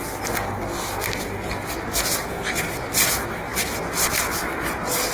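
Irregular rustling and rubbing noises, a string of short scrapes, over a steady low background rumble.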